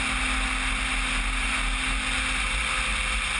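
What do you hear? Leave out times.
Electric motor and propeller of a radio-controlled Cessna 185 floatplane in flight, heard from an onboard camera with wind rushing past.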